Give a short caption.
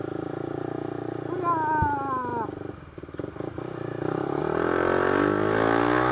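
Motorcycle engine running under way.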